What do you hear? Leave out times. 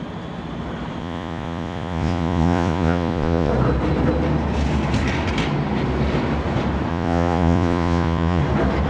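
Manchester Metrolink Bombardier M5000 tram running along street track past the platform.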